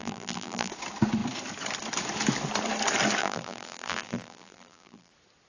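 Dry dead spruce twigs and branches crackling and snapping as someone forces a way through dense undergrowth on foot. The crackling lasts about four and a half seconds, then stops and it goes nearly quiet.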